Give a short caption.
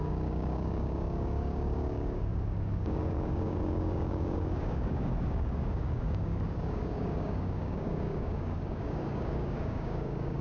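Yamaha Bolt's air-cooled V-twin engine running under way.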